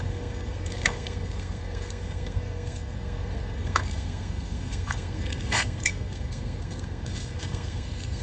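A few sharp clicks and knocks of plastic console trim being handled, two close together about five and a half seconds in, over a steady low background hum.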